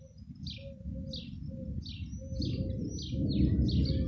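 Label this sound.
bird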